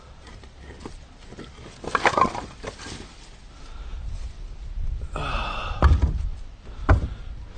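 Split pieces of seasoned red oak firewood knocking against each other as they are picked up from a pile and stacked into a pickup's bed. There is a clatter of knocks about two seconds in, then a short scrape and two sharp knocks about a second apart near the end.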